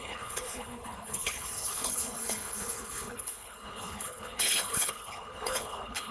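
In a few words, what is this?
cutlery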